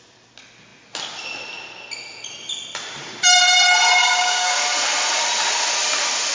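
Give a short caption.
A few sharp knocks.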